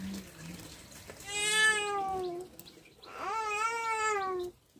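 Domestic cat meowing twice, each meow long and drawn out, holding its pitch and then falling slightly at the end.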